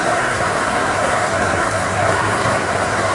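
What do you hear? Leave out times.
Milling machine running steadily, its spindle motor humming as it turns a gear cutter beside a brass clock wheel on a dividing head.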